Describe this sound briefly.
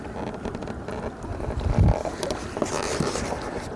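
Light clicks and knocks of a plastic RC bait boat's hull and hatch being handled, over lake water lapping at a stony shore.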